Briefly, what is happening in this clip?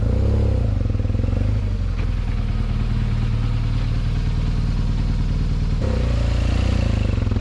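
BMW R1200GS Adventure's flat-twin engine running while the motorcycle is ridden along a gravel road.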